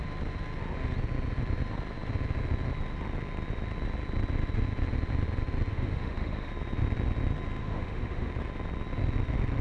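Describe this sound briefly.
A drone's electric motors heard from its onboard camera.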